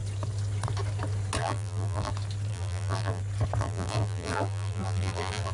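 Metal spatula stirring tofu in thick sambal paste in a kadai, with irregular scrapes and taps against the pan over a steady low hum.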